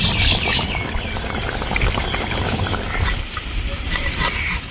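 A fish curry in oil and gravy simmering in a wok, bubbling with a fine crackle. A few high bird calls are heard near the start.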